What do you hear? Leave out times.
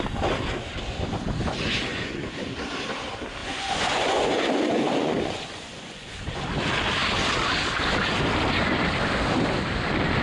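Wind noise on the camera microphone and a snowboard's edge scraping over packed snow, surging and easing with the turns.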